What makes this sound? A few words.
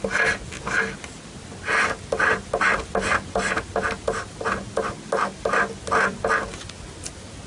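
scratch-off ticket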